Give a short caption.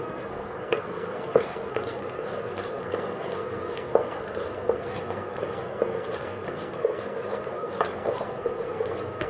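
Panch phutana seeds sizzling and crackling in hot oil in a non-stick kadai, stirred with a wooden spatula.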